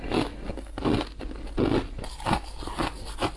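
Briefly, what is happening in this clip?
Close-miked chewing of soft, frosty white ice.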